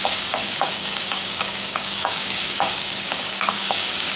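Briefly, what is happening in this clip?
Garlic and onion sizzling in hot oil in a frying pan while being stirred.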